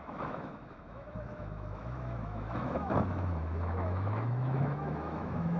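A car engine revving under load as the car ploughs through a flooded, ice-broken puddle, its pitch climbing steadily over the second half, with water sloshing and splashing around the wheels.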